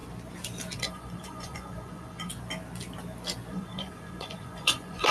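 Someone drinking from a plastic water bottle: faint scattered clicks and small taps, with two sharper clicks near the end.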